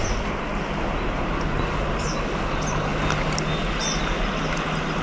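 Steady rush of shallow, flowing river water, with a few short high chirps scattered through it.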